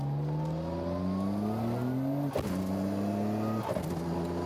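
Car engine heard from inside the cabin, pulling with its pitch rising steadily. Then come two quick upshifts through a dog-engagement gearbox, about two and a half and nearly four seconds in. Each gives a short click and a sudden drop in pitch before the engine pulls again.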